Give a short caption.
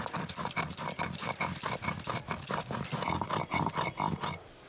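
Stone muller rocking and knocking on a grooved stone grinding slab (sheel-nora), crushing fire-roasted dried red chillies into paste.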